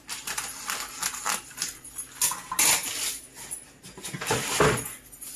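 Metal scissors snipping through baking parchment with the paper rustling, then set down on a granite countertop with a clatter. A dull thump comes about a second before the end.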